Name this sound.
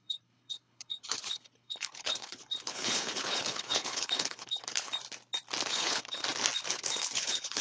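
plastic bag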